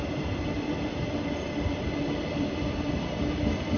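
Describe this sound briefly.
Electric-locomotive-hauled freight train passing: the rumble of wheels on the rails with steady humming tones.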